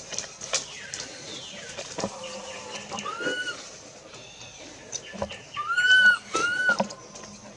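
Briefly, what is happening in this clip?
Infant long-tailed macaque crying: a series of short, high-pitched arched cries, rising and falling in pitch.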